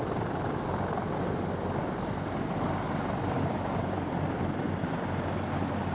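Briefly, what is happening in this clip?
CH-53E Super Stallion heavy-lift helicopter flying low past, its rotor and turbine noise loud and steady, starting abruptly a moment in.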